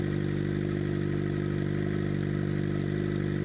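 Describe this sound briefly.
Suzuki GSX-R sportbike's inline-four engine idling steadily at an even pitch through an aftermarket M4 slip-on exhaust.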